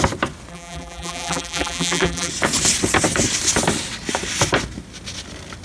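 Paper instruction sheet rustling and crackling as it is handled and shifted, a run of sharp crinkles that stops about four and a half seconds in.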